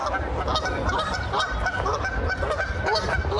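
Geese honking: a run of short, rapidly repeated calls, over a steady low rumble.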